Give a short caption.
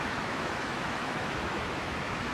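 Small Pacific Ocean waves washing up a flat sandy beach: a steady hiss of low surf.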